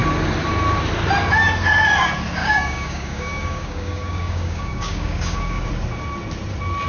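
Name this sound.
reversing alarm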